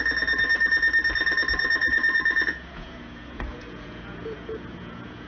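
Weather radio's alert alarm sounding for a flash flood warning: a steady high-pitched tone pulsing rapidly, which cuts off abruptly about two and a half seconds in and leaves faint room sound.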